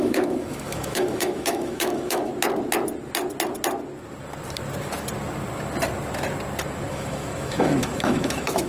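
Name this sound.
gutter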